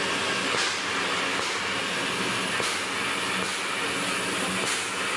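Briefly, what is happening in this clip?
FS 741.120 steam locomotive hissing steam steadily.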